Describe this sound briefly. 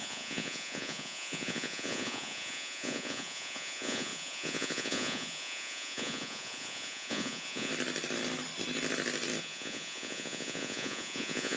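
Electric hand mixer running continuously, its wire beaters whipping egg whites and sugar in a plastic bowl as flour is added.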